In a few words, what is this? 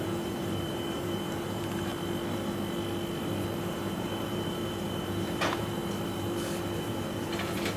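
machine hum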